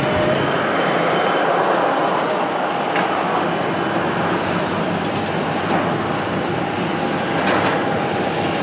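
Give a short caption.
Airbus A321's twin CFM56 turbofan engines running at taxi power as the airliner rolls along: a steady rushing hum with a faint steady whine.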